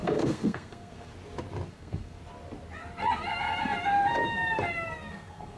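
A rooster crowing once, heard faintly in the background: one call of about two seconds that falls in pitch at the end. A few short clicks come near the start, before it.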